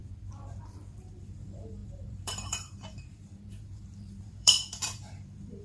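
Metal spoon clinking against ceramic plates and bowls while eating: two sharp clinks about two and a half seconds in, and a louder clink with a quieter follow-up about four and a half seconds in.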